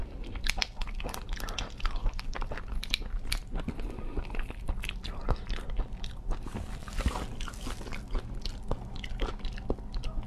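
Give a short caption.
Raw spiny lobster being eaten: shell crackling as pieces are picked and pulled off by hand, with biting and chewing of the tender raw meat. Many sharp clicks and crackles, coming in irregular clusters.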